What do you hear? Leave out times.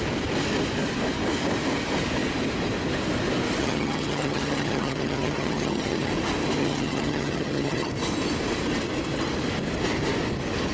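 Freight cars of a long CSX train rolling past: a steady rumble of wheels on rail with some clickety-clack over the joints.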